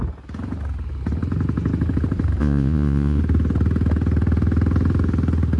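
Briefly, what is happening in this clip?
Motocross bike engine running while it warms up, mostly steady.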